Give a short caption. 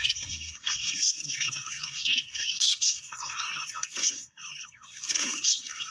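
Budgerigar chicks chirping rapidly and without pause as the mother budgie feeds them: high, squawky begging calls.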